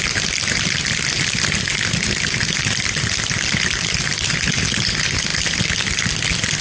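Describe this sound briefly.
A large choir imitating rain with their hands: a dense crackle of many finger snaps and hand rubs, like rain pattering. It starts faint and builds steadily into a loud downpour.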